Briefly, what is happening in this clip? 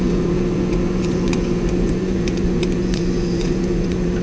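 Steady low hum in the workshop with faint scattered clicks and rustles: small handling noises of a wire being pushed into a screw terminal on a controller board and a small screwdriver tightening it.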